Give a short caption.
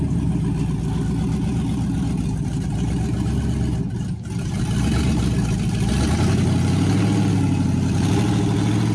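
Box-body Chevrolet Caprice engine running, loud.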